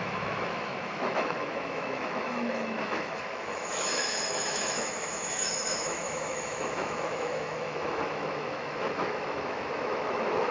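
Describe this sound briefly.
KiHa 120 diesel railcar running along the line.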